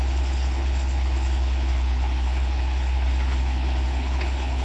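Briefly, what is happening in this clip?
BOMAG BW 211 D-40 single-drum road roller's diesel engine running steadily with a strong deep hum as the roller drives over a dirt road to compact it.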